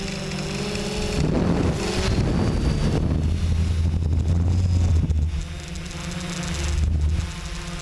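Quadcopter's electric motors and propellers humming steadily, heard from the GoPro riding on it, with wind rumbling on the microphone in stretches, loudest from about one and a half to five and a half seconds in and again briefly near the end.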